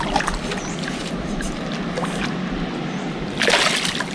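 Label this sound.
fish splash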